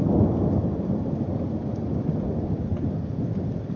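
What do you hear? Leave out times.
Rain with rolling thunder.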